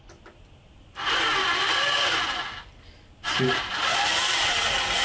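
DC motors of a 3D-printed robot arm running under closed-loop control as the arm follows a trim-pot set point. There are two runs of a motor whine that wavers in pitch, the first a little over half a second in and the second from about three seconds in.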